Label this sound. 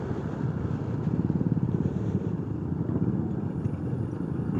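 motorcycle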